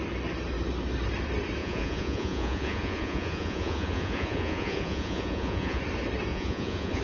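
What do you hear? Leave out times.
Freight train's tank cars and covered hopper cars rolling past at close range, wheels running on the rails.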